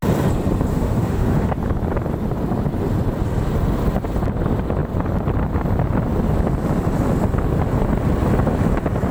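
Heavy wind buffeting on the microphone of a moving motorcycle, a dense steady low rumble with no clear engine note.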